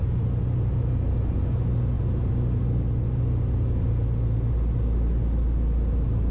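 Cessna 172's engine and propeller running steadily, heard inside the cockpit as a loud, constant drone.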